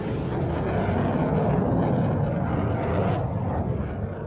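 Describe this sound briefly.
Turboprop engines of a four-engine military transport running on the airfield, a loud dense drone.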